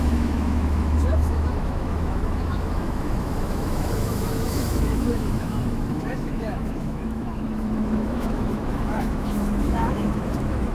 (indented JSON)
{
  "title": "Nevskij Prospect, San Pietroburgo, Russia - Walking in Nevskij Prospect",
  "date": "2016-07-26 17:05:00",
  "description": "Binaural recordings. I suggest to listen with headphones and to turn up the volume.\nWalking through Prospect Nevskij, the very heart of St Petersburg.\nRecordings made with a Tascam DR-05 / by Lorenzo Minneci",
  "latitude": "59.94",
  "longitude": "30.31",
  "altitude": "22",
  "timezone": "Europe/Moscow"
}